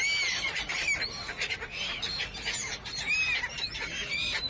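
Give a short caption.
A large flock of gulls calling.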